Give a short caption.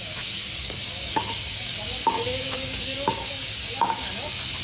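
Pickleball paddles striking a plastic pickleball in a rally.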